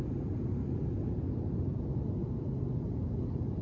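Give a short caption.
Steady in-flight cabin noise of an Airbus A330-300 airliner: the even, low noise of engines and airflow heard from a passenger seat.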